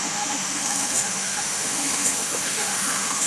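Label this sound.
insects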